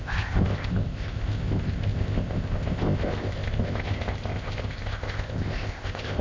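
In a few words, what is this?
mountain bike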